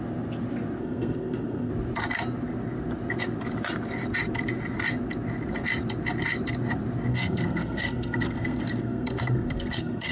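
Irregular small clicks and scrapes of fingers working the threaded metal connector of a SAW bandpass filter onto a Heltec Helium miner's antenna port, handled close to the microphone. A faint steady hum runs underneath.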